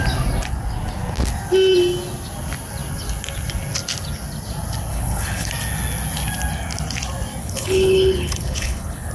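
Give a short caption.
Rural outdoor ambience with a few short animal calls.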